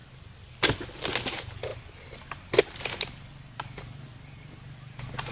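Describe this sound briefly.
Steel harvesting chisel (dodos) on a long pole jabbing and chopping into the frond bases of a low oil palm: irregular sharp strikes.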